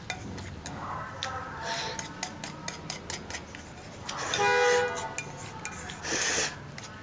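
Wooden chopsticks clicking and scraping against a ceramic rice bowl as rice is shovelled in, many quick taps spread through. A little after four seconds in comes a short tone with several pitches, the loudest sound.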